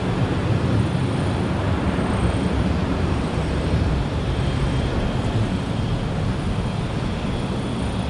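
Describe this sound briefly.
Jet airliner's engines at takeoff power.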